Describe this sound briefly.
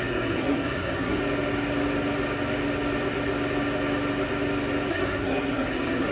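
A steady, unchanging hum made of several steady tones, the strongest low-pitched, over a soft hiss.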